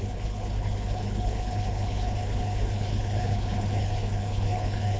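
Steady low electrical hum with a faint hiss and a thin steady higher tone: background noise of an old broadcast recording between recited verses.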